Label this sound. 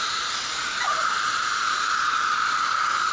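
hair dryer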